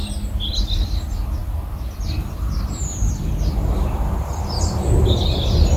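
Small birds chirping now and then, high and brief, over a steady low rumble of wind on the microphone.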